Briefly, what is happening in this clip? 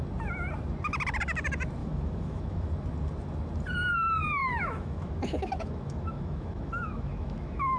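A puppy whimpering in its sleep: a run of short high yips, a brief buzzy whine.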